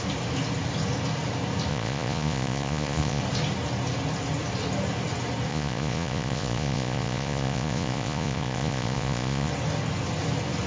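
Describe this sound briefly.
Steady low rumble of a kitchen stove with a wok cooking on the gas burner.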